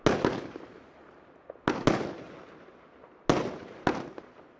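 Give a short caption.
Argento Feuerwerk 'Valentin' 30 mm fan cake firing its comet shots in a slow sequence.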